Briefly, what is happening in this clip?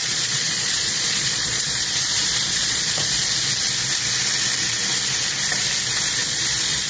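Bone-in beef chunks searing in hot oil in a pan, a steady sizzle.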